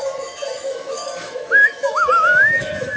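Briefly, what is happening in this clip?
Many bells on the necks of a flock of sheep and lambs ringing together without a break as the animals move, a dense jangle of overlapping tones. A few short high tones rise and fall over the bells now and then.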